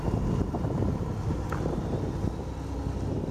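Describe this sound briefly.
1992 Mack CH613 semi tractor's Mack E7 12.0-litre inline-six diesel engine running as the truck drives along the road: a steady low rumble, mixed with wind buffeting the microphone.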